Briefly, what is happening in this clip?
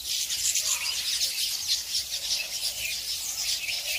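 Many small birds chirping continuously in a dense chatter, with a few low bumps from the board and paper being handled.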